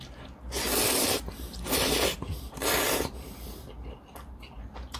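A man slurping ramen noodles in three long slurps about a second apart, followed by a few faint clicks.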